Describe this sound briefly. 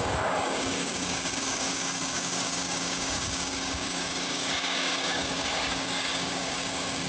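Electric pressure washer spraying a jet of cold water against the rusty steel inside of an offset smoker's cook chamber and lid: a steady loud hiss of water on metal.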